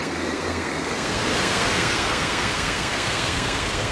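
Rushing, churning water, a steady hiss that swells from about a second in. A low hum underneath fades out just before that.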